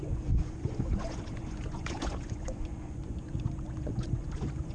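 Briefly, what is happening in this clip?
Water lapping against a fishing kayak's hull with wind on the microphone, under a faint steady hum. Scattered knocks and clicks come from fishing gear being handled.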